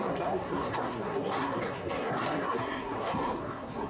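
Indistinct, overlapping chatter of spectators' voices, with a sharp clap-like sound about three and a half seconds in.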